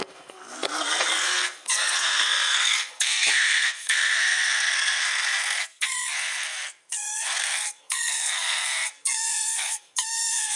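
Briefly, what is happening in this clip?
Pine marten growling angrily.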